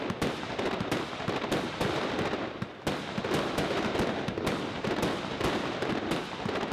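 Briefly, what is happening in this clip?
Fireworks battery firing shot after shot in quick succession: a dense, very loud, unbroken string of bangs and crackling bursts.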